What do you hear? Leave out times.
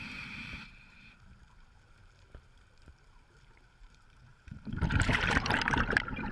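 Scuba diver breathing through a regulator underwater, with a regular cycle.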